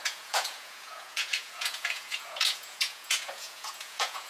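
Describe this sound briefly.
Irregular sharp clicks and taps of a plastic smart plug being handled and pushed into a wall socket.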